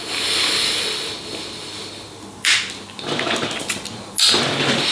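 Eating noises from a man at the table: soft breathy mouth sounds, then two sharp clicks about two seconds apart.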